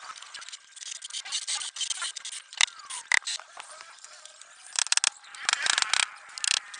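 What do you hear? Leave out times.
Plywood shoe-rack panels being handled and fitted together.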